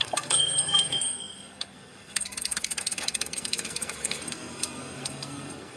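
Steel parts clinking, with one knock that rings for about a second, as a motorcycle crankshaft is set into a steel press fixture. A few seconds in comes a quick run of light metallic ticks.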